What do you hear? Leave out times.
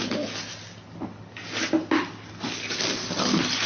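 Rustling and crinkling of gift packaging as a shoe box is unpacked, in several short bursts, with a couple of soft low vocal sounds.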